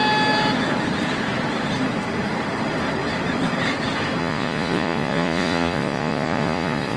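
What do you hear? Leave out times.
Train running steadily on the rails, heard from inside.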